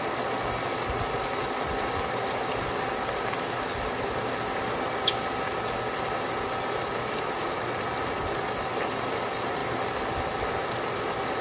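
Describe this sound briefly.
Pot of pechay greens simmering on an electric glass-ceramic cooktop, over the cooktop's steady hum.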